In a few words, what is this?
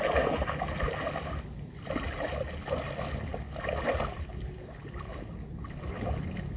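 water splashing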